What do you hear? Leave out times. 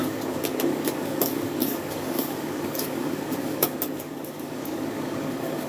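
Two people eating noodles: chewing and eating noises, with scattered sharp clicks of metal forks against the noodle trays, over a steady low hum.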